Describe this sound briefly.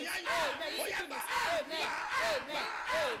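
A man shouting in fervent prayer.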